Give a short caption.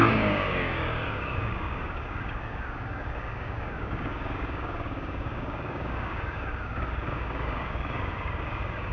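Dual-sport motorcycle engine running steadily while riding, with wind and road noise.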